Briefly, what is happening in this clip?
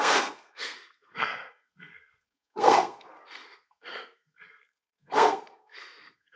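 A man breathing hard during an exercise set.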